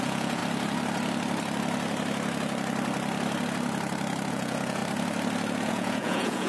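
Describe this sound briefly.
Diesel engine of an HMT 3522 tractor running steadily while the tractor is driven.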